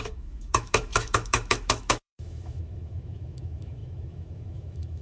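A metal teaspoon knocked rapidly against the rim of a stainless steel cocktail shaker to shake off apple butter: about a dozen sharp knocks in two seconds, cut off abruptly, then a low steady hum with a few faint ticks.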